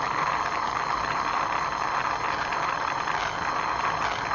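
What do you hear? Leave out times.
Soldering torch flame hissing steadily while heating a silver ring to flow the solder.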